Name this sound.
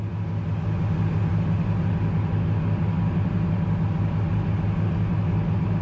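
boat engine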